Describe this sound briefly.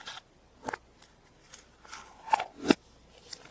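Plastic wrapping and a plastic toy capsule being handled: scattered soft clicks and crinkles.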